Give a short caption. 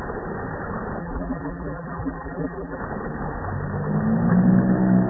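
Slowed-down audio of a slow-motion video.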